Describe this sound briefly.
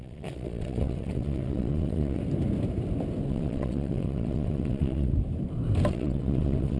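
Wind buffeting the helmet camera's microphone, mixed with the mountain bike's tyres rumbling over a dirt trail.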